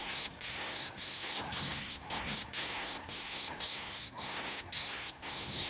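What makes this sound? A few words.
paint sprayer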